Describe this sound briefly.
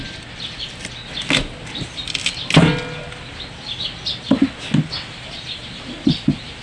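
Knife cutting through a large raw ube (yam) on a wooden chopping board.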